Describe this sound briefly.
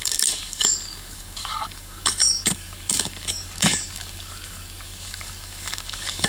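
Kitchen utensils and dishes clinking and knocking during food preparation.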